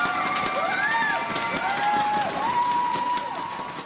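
Theatre audience cheering, with whoops and whistles rising out of the crowd noise. It fades out near the end.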